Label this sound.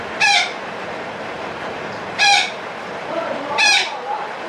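parakeet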